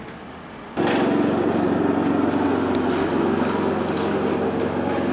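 An engine running steadily at one constant speed, cutting in suddenly about half a second in.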